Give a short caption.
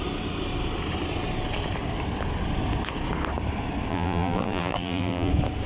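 City buses running at low speed as they turn and pull in, a steady engine and road noise.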